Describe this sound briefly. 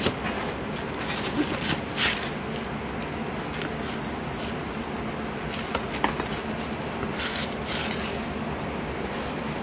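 Diner kitchen clatter: scattered clinks and knocks of dishes and utensils being handled over a steady background hum.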